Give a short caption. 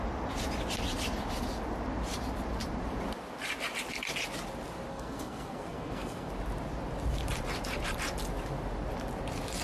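Lamb being handled and cut by hand: irregular rubbing and scraping with scattered clicks and light knocks.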